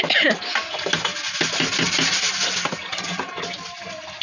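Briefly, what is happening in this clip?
Water sloshing in a plastic bucket as a metal sieve pan is handled in it.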